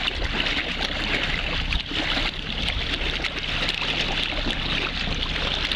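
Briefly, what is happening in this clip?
Sea water lapping and splashing right at the microphone held at the surface, a steady hiss sprinkled with small splashy ticks, with wind rumbling on the microphone underneath.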